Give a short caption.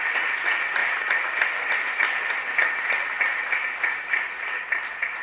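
Audience applauding.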